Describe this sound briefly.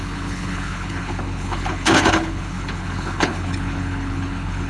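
JCB 3DX backhoe loader's diesel engine running steadily under load as the backhoe digs and dumps soil, swelling and easing with the hydraulic work. A few sharp knocks stand out.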